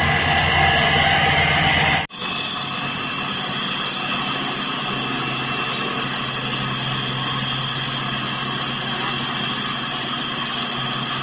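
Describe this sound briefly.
Walk-behind concrete floor saw with a petrol engine running steadily while its water-fed diamond blade cuts a concrete floor.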